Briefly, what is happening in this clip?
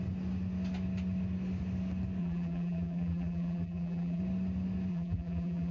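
Embraer ERJ-135 regional jet's turbofan engines at taxi power, heard from inside the cabin: a loud, steady drone with a strong low hum and a fainter higher tone that pulses regularly.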